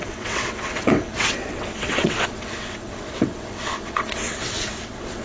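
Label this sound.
foot pedal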